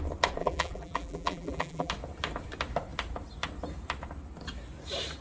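A screwdriver turned by hand, driving a screw through a plastic mounting bracket into wood siding: a steady run of small clicks about four a second. A brief rustle comes near the end.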